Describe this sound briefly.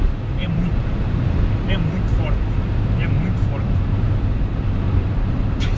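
Tuned SEAT Ibiza TDI turbodiesel accelerating hard through the gears, its engine pitch climbing in steps with a brief drop at a gear change.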